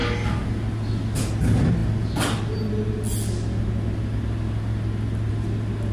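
Sharp metal clinks and knocks from a hand tap wrench being worked in the threads of a compressor casing, the loudest a thump about a second in, then only a steady machine hum.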